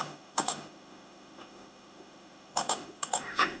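Sharp clicks from a computer mouse and keyboard: three in the first second, then a quick cluster of four or five near the end.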